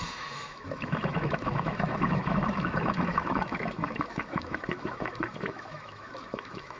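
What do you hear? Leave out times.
Scuba diver breathing through a regulator underwater.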